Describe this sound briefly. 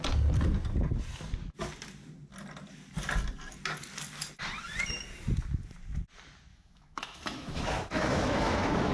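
A house door being handled and opened: the knob turning.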